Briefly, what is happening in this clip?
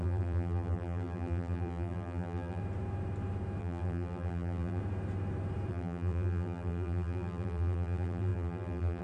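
Dewulf Potato4CE potato harvester and the tractor beside it running steadily at working speed: a constant low engine drone with a steady whine over it.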